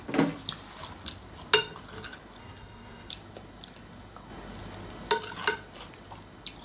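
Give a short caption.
A person eating: chewing, biting and crunching through fried chicken wings, rice noodles and cucumber salad.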